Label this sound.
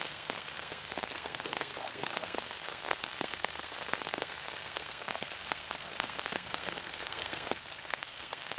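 rain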